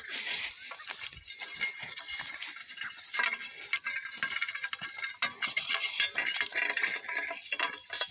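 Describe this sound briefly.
Dry grass, fallen leaves and gravelly soil crackling and scraping as they are disturbed, a steady run of irregular small clicks and rustles.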